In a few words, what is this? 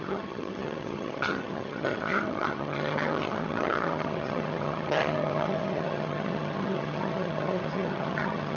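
handling noise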